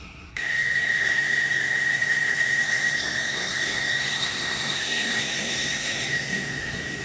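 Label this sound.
jet engine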